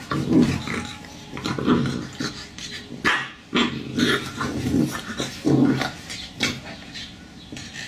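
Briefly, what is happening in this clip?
Chow Chow puppies play-fighting.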